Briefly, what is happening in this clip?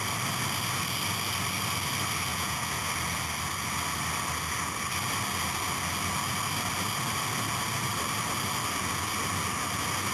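Wind rushing over the microphone, mixed with the steady drone of a motorcycle engine at cruising speed on the road.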